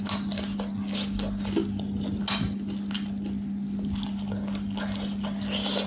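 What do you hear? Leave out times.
Close-miked eating of a crispy fried chicken drumstick: chewing and mouth sounds.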